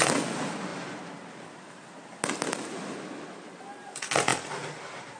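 Aerial firework shells bursting overhead: a loud bang near the start, another about two and a half seconds in, and a quick double bang just past four seconds, each followed by a fading rumble.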